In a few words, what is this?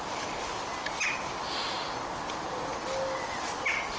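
bird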